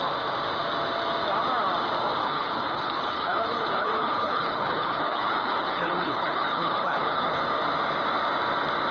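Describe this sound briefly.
Steady machinery din from a running polyethylene foam sheet extrusion line.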